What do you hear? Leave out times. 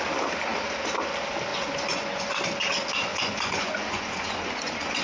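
Chopsticks and spoons clicking and scraping against small bowls while eating, in scattered light taps.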